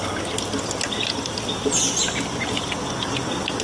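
The last of a bottle of gas-line antifreeze dripping and trickling from the upended plastic bottle down a truck's fuel filler neck: faint, irregular drips and small gurgles as the bottle empties.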